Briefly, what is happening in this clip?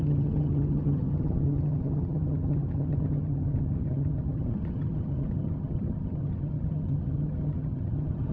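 Aquila A210's Rotax 912 four-cylinder aircraft engine running steadily, a low, even drone.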